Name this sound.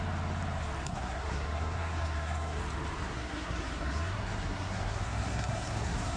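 ATV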